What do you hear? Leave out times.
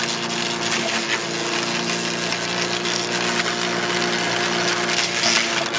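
Cub Cadet CS 3310 gas chipper shredder running at a steady speed, with the crackling, grinding noise of yard waste being chipped and shredded over its engine.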